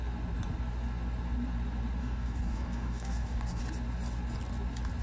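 Small folded paper note being handled and unfolded: faint crinkles and light clicks, a few of them about two and a half seconds in, over a steady low hum.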